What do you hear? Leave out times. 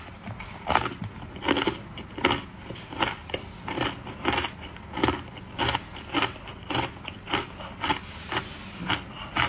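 Hard ice cubes coated in matcha powder being bitten and chewed.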